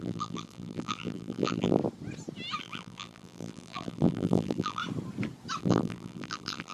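Repeated short animal calls, with a bird chirping about two and a half seconds in, over footsteps on a dry dirt path.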